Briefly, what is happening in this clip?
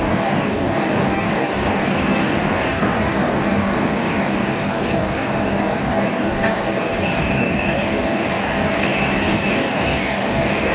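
Steady jet-turbine running noise from an airliner at the airport, a constant hum and whine that stays even in loudness.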